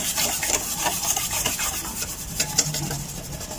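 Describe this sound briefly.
Wire whisk beating pancake batter in a stainless steel bowl: a continuous quick scratchy rattle of the wires against the metal and through the batter.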